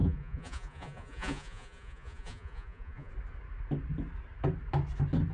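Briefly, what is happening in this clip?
Handling of a shrink-wrapped trading-card box: scattered crinkles of the plastic wrap and light knocks and clicks as the box is turned over on the table.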